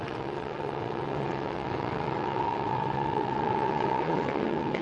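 Steady background vehicle noise, growing louder about two seconds in and easing again shortly before the end.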